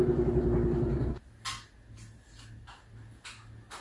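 Power drill driving a screw into the top of a Smith machine frame, its motor running steadily and slowing slightly under load, then stopping abruptly about one and a half seconds in. A few light clicks of handling follow.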